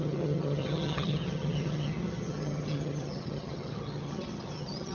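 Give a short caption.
Flying insects buzzing steadily.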